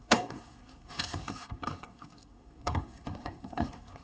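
Small makeup items being handled and set down on a table: a few sharp clicks and knocks, the loudest just after the start and several more near the end, with a short rustle about a second in.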